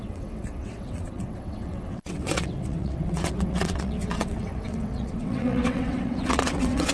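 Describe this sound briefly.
Prairie dogs gnawing on puffed rice cakes: faint, irregular crisp crunches and snaps as bits of the dry cake break off.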